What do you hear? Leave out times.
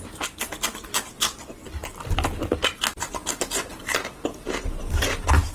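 Close-miked eating by hand: chewing and lip-smacking with many quick, sharp mouth clicks, and fingers squishing and mixing rice.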